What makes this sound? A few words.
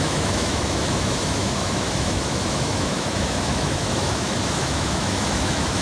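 ocean waves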